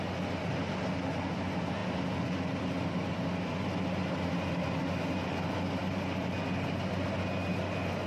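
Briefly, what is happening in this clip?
Compact rice combine harvester running steadily while cutting and threshing in the paddy: a continuous, even engine-and-machinery drone.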